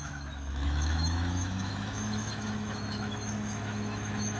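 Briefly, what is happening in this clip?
Caterpillar D6R XL bulldozer at work, its diesel engine running steadily, over a faint high whine.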